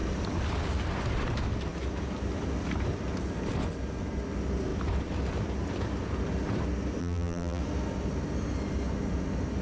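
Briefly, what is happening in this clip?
Takeuchi TB2150 excavator's diesel engine running steadily under load while its bucket and thumb tear into a wood-frame house.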